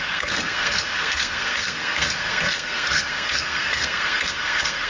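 Brass wire brush scrubbing the heated hotend frame of a Bambu Lab H2D 3D printer, brushing off burnt, overheated filament residue in short strokes, about two a second.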